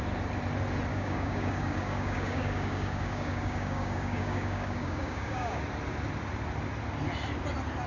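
Steady low hum of a running engine, with a change in its tone about five seconds in, and faint voices in the background.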